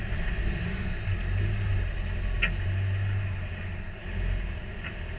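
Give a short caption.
Four-wheel-drive ute's engine pulling steadily in low range as it crawls up a rocky off-road climb, heard from a bonnet-mounted camera. The low rumble swells and eases with the throttle, and a few sharp clicks and clatters come from the rocks and the body.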